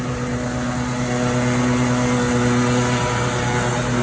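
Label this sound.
lawn mower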